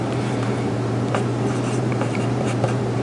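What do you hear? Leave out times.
Pencil writing on a paper address label on a plastic plant marker: faint, scattered scratches of the lead, over a steady low hum.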